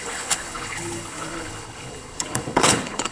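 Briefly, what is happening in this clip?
Engine coolant gushing from a disconnected auxiliary-radiator hose and splashing into a drain pan as the cooling system is drained: a steady pouring.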